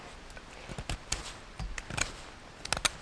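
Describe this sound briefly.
A bushcraft knife whittling a point onto a wooden stick: a series of short, sharp scraping cuts at an uneven pace as slivers are shaved off.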